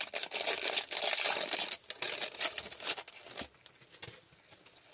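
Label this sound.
foil wrapper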